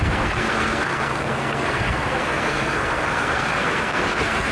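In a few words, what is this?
wind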